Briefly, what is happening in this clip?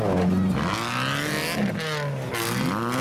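Several autocross race cars' engines revving hard on a dirt track, their pitch climbing and dropping over and over with throttle and gear changes as the cars chase each other.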